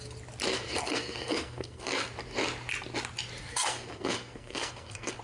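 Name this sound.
chewing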